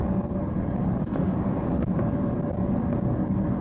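Cairo Metro train running at speed, heard from inside the carriage: a steady rumble of wheels on the rails with a thin steady whine and a few faint clicks.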